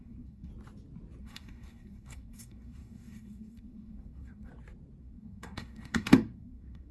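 Hands unfolding a white plastic folding Bluetooth keyboard and handling its cardboard box: faint rustling and light clicks. A short run of sharper clicks comes about six seconds in and is the loudest sound.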